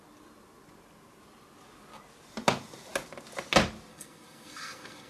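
Pages of a book of thick, heavy paper being turned and handled: quiet at first, then a few sharp paper slaps and rustles about halfway through, and a fainter rustle a second later.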